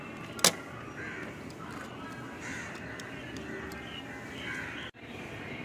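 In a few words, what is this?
RC car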